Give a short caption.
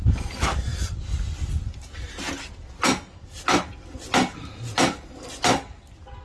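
Plastic-headed mallet driving a rubber trailing-arm bushing into a BMW E36 rear trailing arm: a few soft knocks as the bushing is set.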